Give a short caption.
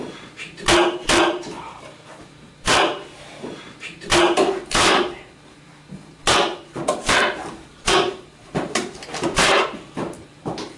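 A kitchen knife chopping through vegetables onto a wooden cutting board.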